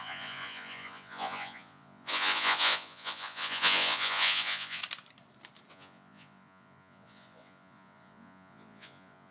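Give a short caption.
Paper bag and plastic wrap crinkling as a bag of wrapped donuts is opened and a donut is unwrapped by hand.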